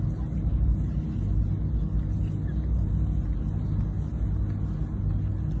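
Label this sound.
cat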